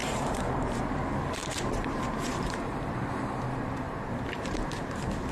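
Pisang bolen pastries being cut and handled on a kitchen counter: a few light, sharp taps and crisp crunches.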